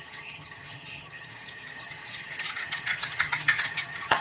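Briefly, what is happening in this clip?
Aerosol spray-paint can being handled and shaken.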